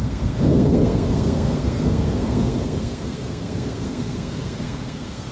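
Thunder rumbling, swelling loudest about half a second in, then rolling away and fading slowly.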